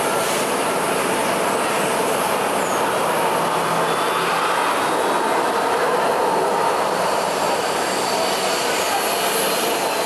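Airport apron passenger bus driving slowly past close by, its engine and tyres loudest about halfway through, over the steady noise of jet airliner engines running on the apron.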